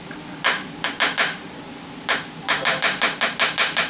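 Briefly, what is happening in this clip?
A plastic jar of loose baking powder knocked upside down against a hard clear tray to shake the powder out.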